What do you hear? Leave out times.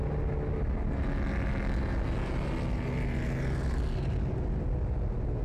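Ford Kent crossflow four-cylinder engine of a vintage Formula Ford at racing speed, heard from the cockpit: the note climbs steadily through each gear and drops briefly at gear changes.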